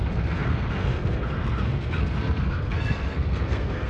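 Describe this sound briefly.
Freight train's covered hoppers and tank cars rolling past close by: a steady rumble of steel wheels on rail, with scattered clicks and knocks from the wheels and couplings.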